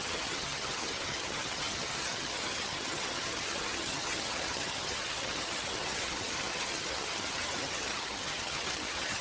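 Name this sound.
rain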